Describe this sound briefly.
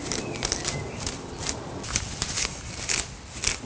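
Japanese maple leaves being plucked off by hand, a quick irregular run of crisp little snaps and rustles of foliage.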